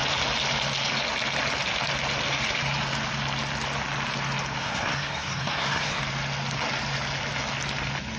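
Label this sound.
frying pan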